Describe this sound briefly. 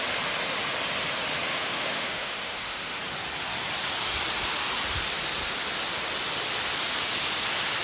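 A 22 m branched waterfall pouring over rock: a steady, even rush of falling water.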